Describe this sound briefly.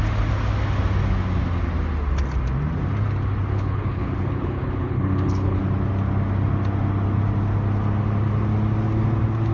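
Car engine and road noise heard from inside the cabin of a car being driven at track pace, the engine holding a steady note.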